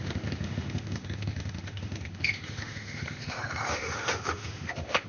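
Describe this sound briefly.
Skateboard wheels rolling on pavement.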